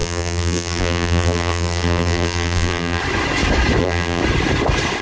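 Sydney Trains Waratah electric train passing, a steady low rumble of wheels on the track with a few short knocks.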